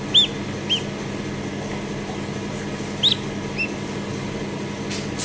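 Khaki Campbell duckling peeping from inside its partly opened shell while hatching: four short, high peeps in two pairs, the first two about half a second in and the next two near the middle. A brief soft rustle follows near the end.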